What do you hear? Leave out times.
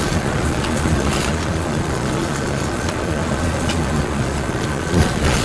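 Steady low road and engine rumble heard from inside a vehicle moving along a highway, with a faint steady high whine.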